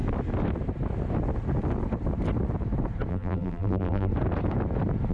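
Wind buffeting the microphone of a camera on a road bike riding at about 20 mph: a loud, steady low rush.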